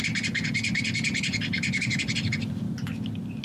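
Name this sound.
marker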